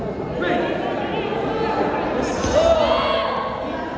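Several men shouting over each other in a large echoing sports hall during a Kyokushin karate bout, loudest about three seconds in, with dull thuds of bare feet and blows on the floor mats.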